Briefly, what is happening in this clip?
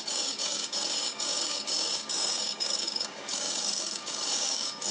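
Long-handled turning tool cutting a large wooden blank spinning on a wood lathe: a continuous hissing, scraping cut with a spray of shavings, broken by many short breaks.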